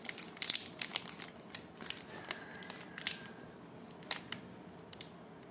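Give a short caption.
Plastic candy-bar wrapper crinkling and tearing as it is handled and opened by hand, with the foil inner wrap crackling.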